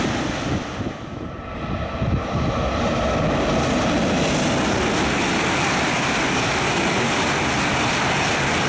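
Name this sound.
bullet train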